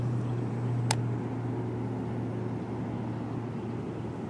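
A steady low mechanical hum under a haze of noise, with one sharp click about half a second in.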